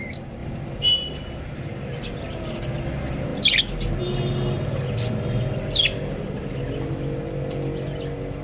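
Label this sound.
budgie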